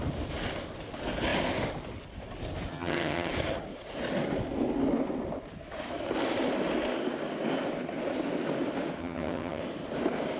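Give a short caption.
Skis scraping and carving on hard-packed, tracked snow.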